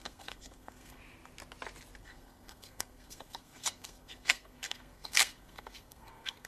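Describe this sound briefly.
Water-filled aluminium-foil spouted pouch handled in the hands: scattered short crinkles and crackles of the foil film as it is turned over.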